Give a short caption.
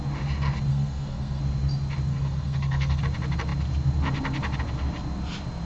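Dried-out fiber-tip brush pen scratching across hot press watercolor paper in short strokes.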